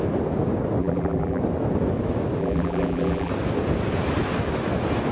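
Steady loud rushing roar of an erupting volcanic vent, with wind on the microphone, heaviest in the low end and unbroken throughout.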